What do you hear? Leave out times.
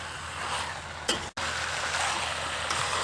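Spice-coated chicken pieces sizzling as they stir-fry in a hot wok.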